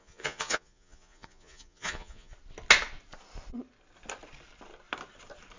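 Plastic parts of a toy upright vacuum cleaner clicking and knocking as the handle is pushed into place and the toy is handled: a string of sharp clicks, the loudest about three seconds in.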